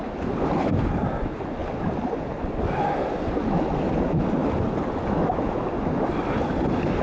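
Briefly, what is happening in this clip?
Rushing whitewater of river rapids: a steady wash of water noise with irregular splashes.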